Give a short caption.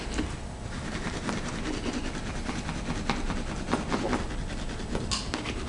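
A toothbrush scrubbing on teeth, a faint continuous scratchy rubbing with small clicks.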